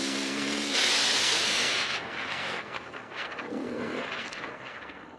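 Enduro motorcycle engine running on a helmet-camera track. The steady engine note gives way about a second in to a loud rush of noise lasting about a second. The sound then dies down steadily as the bike slows to a stop.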